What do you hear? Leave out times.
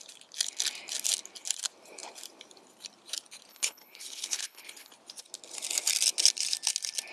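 Shock-corded aluminium tent pole sections being pulled apart and folded together: irregular light clicks and clinks of the pole joints, with some rustling, in short bursts.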